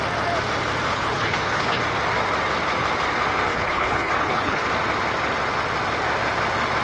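Engine of a tractor-mounted backhoe running steadily and loudly while the backhoe digs and loads soil.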